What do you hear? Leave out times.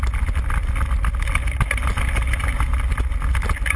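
Steady wind buffeting and rumble on a mountain-bike-mounted GoPro microphone as the bike rides over a dirt trail, with light rattling and ticking from the bike over bumps.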